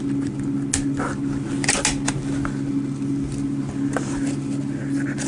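Handling clicks and taps from a Walther P.38 pistol being turned over and examined: a sharp click about a second in, a quick pair of clicks just after two seconds, then a few fainter ticks. A steady low hum runs underneath.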